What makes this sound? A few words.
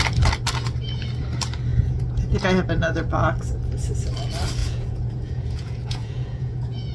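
paper bag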